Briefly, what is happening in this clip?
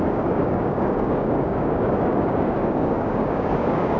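Steady rush of wind over the microphone of a hang glider in flight, an even airflow noise without pauses.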